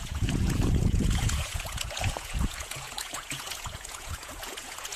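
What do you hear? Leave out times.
Steady splashing and trickling of water across a fish pond.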